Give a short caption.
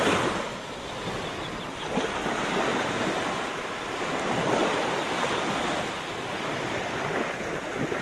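Small waves breaking and washing up a sandy beach.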